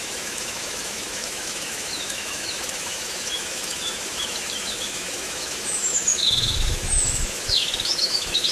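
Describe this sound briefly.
Outdoor nature recording: a steady hiss of running water with wild birds calling in short high chirps.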